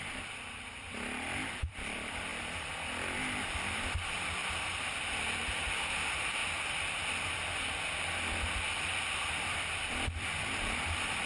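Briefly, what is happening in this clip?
Off-road motorcycle running fast along a dirt trail, heard through heavy wind rush on a helmet-mounted camera, with a few sharp knocks.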